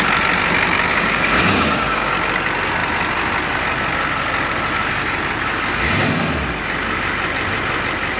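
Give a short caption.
Ford E-350 bus engine idling steadily at its first run after sitting for months.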